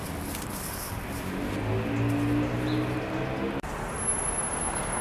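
City street traffic noise, with a car engine's steady hum rising out of it about one and a half seconds in and ending about two seconds later.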